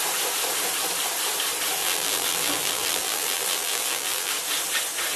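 Garden hose spray nozzle jetting water into a burnt-out microwave oven, a steady hiss and splash of water hitting the hot, steaming interior as a lithium battery fire is doused. The spray eases off near the end.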